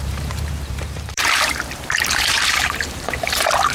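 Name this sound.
water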